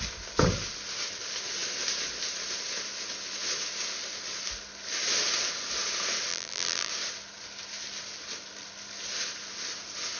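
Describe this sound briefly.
Food frying in a lidded enameled cast-iron casserole on the hob: a steady crackling sizzle that rises and falls.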